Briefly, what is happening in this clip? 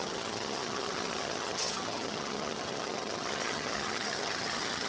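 2004 Mahindra 3510 tractor's diesel engine running steadily under load while driving a 72-inch finishing mower, its blades spinning as it mows.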